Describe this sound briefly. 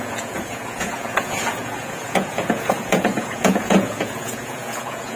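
Spatula knocking and scraping against a wok while stirring squid rings: irregular clacks.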